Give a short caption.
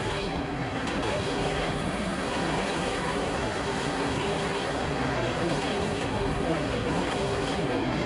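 Empty ballast hopper cars of a freight train rolling past at close range: a steady rumble of steel wheels on rail, with clickety-clack as the wheels cross rail joints.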